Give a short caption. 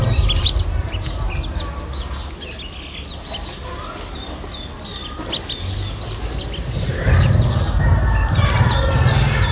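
A group of ducklings peeping constantly, in many short, high chirps.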